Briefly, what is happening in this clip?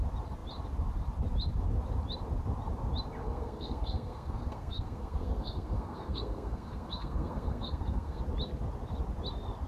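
Birds calling.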